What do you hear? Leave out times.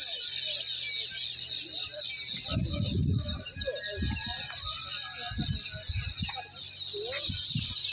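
A steady, dense, high-pitched chorus of outdoor chirping that does not let up. Several short, low, muffled thuds are scattered through it.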